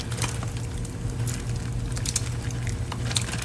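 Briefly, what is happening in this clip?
Cooked red kidney beans tipped from a plastic zip bag into a pot of hot water, falling in with scattered soft pattering plops. A steady low hum runs underneath.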